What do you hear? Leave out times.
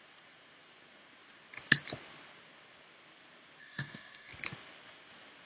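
Computer keyboard keys clicking in short bursts of typing.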